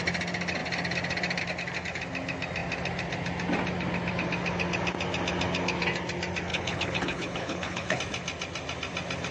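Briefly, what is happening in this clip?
40-ton-class Kobelco SK480 excavator's diesel engine running steadily under load, with a fast, even clatter, while its single ripper tooth breaks up hard, rocky ground with scattered knocks of rock.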